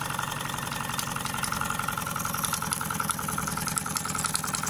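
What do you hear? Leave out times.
Scratch-built double-acting model steam engine running steadily, a rapid, even beat from its piston and valve gear.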